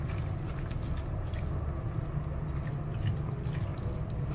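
Red silicone spatula stirring chopped onion, tomato and herbs in vinegar and olive oil in a stainless steel bowl: faint wet stirring with small scattered clicks, over a low steady hum.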